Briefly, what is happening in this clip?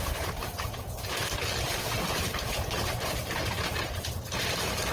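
Dirt being scooped out of a bag and poured into a container: irregular rustling and scraping strokes.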